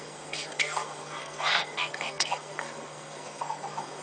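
A woman whispering a few short breathy words, with a couple of sharp clicks, over a steady low hum.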